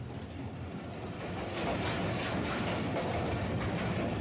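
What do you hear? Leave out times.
A moving passenger train heard from inside the coach: the steady rumble of the wheels on the rails, with a clickety-clack of rail joints.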